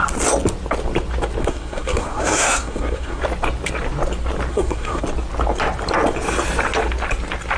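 Close-miked chewing of a piece of abalone: many wet mouth clicks and smacks, with a brief sucking slurp about two and a half seconds in.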